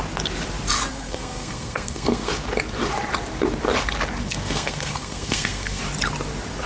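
Close-miked chewing of frozen cherries: irregular crisp crunches and wet mouth clicks, the sharpest crunch about three and a half seconds in.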